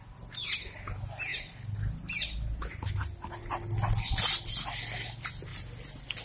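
A yellow Labrador retriever at play, carrying a woven straw object in its mouth: a run of short scuffs, clicks and rustles.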